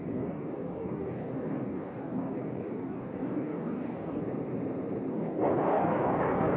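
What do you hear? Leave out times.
Steady rushing of a jet aircraft in flight.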